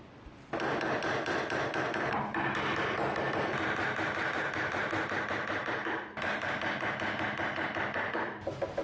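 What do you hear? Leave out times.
Hand tool scraping rapidly back and forth on a metal lock part.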